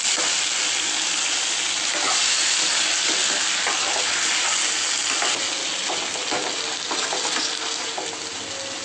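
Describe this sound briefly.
Boiled eggs frying in onion-tomato masala in a kadai, the hot oil sizzling steadily, with scattered clicks and scrapes of a perforated metal ladle against the pan as it is stirred.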